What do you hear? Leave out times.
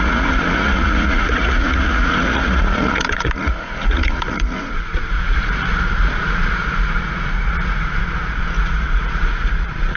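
Motocross bike engine heard close up from the rider's camera, revving up and dropping back while riding a rutted dirt track.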